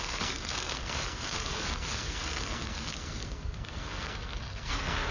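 Thin clear plastic trash bags rustling and crinkling as gloved hands pull and dig through them, in a run of irregular crackles.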